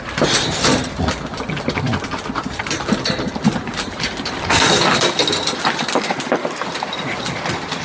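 Two dogs play-fighting: a run of short, irregular mouthing and scuffling noises, loudest in a burst about four and a half seconds in.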